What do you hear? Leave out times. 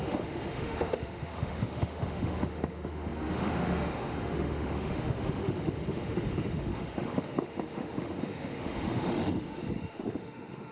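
Diesel-electric locomotive-hauled passenger train passing close by: first a steady engine rumble.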